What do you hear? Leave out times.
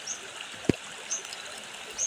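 Shallow stream running and trickling over rocks, with scattered light knocks and clicks of bamboo sticks being handled and set down in the water.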